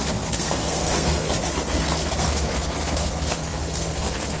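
Fishing boat's engine running with a steady low hum under a constant wash of rushing water, with scattered faint clicks and slaps.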